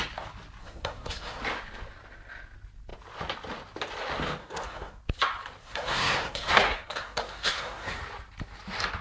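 Cardboard box scraping and knocking on a tile floor as a cat pushes into it and scrabbles with its paws, in irregular bursts of rustling with sharp clicks between them.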